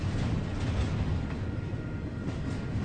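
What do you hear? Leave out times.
Double-stack intermodal container freight train rolling past: a loud, steady rumble of steel wheels on the rails with clickety-clack over the rail joints.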